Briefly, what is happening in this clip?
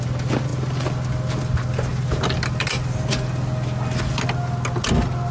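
A steady low hum with a few sharp knocks and clicks.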